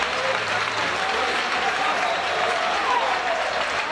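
Audience applauding steadily in a boxing hall, with voices calling out over the clapping.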